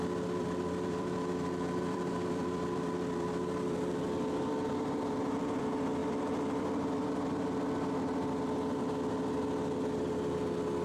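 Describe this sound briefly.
Xenon gyroplane's engine and pusher propeller running steadily on a landing approach, heard from inside the cabin.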